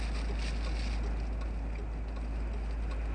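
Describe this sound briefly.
Steady low rumble of a car on the move, heard from inside the cabin: engine and road noise. It starts abruptly a moment in.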